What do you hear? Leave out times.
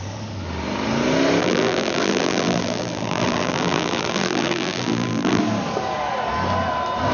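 Rock bouncer's engine revving hard under full throttle on a steep hill climb, its pitch climbing and falling with each stab of the throttle.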